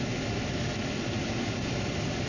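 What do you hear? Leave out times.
Steady cabin noise of a Setra coach on the move.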